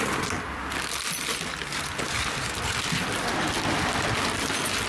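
Plastic packaging crinkling and rustling as a parcel of brushcutter parts is opened by hand, with small clicks and knocks of the parts inside.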